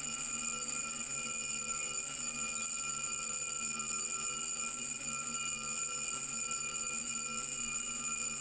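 Jaeger-LeCoultre Master Compressor Memovox mechanical alarm wristwatch sounding its alarm: a loud, steady buzz that does not let up.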